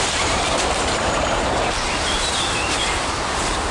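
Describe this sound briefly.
Outdoor ambience.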